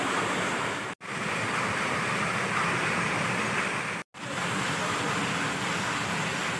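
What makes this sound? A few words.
noise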